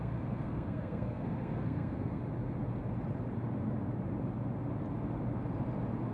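Steady low drone of a passing ship's engines, mixed with the rush of its bow wave and wash along the hull.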